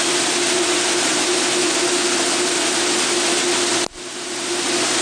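Steady cockpit noise of an Extra 300L aerobatic plane in flight: an even rushing hiss of engine and airflow with a low hum beneath. It drops out abruptly about three and a half seconds in and swells back up.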